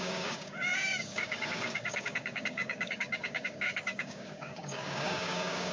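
An animal call: a short pitched call about half a second in, then a fast, even trill of clicking notes, about nine a second, for close to three seconds.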